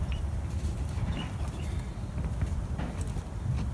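Low steady rumble with a few faint clicks and knocks from a spanner straining on a seized bolt.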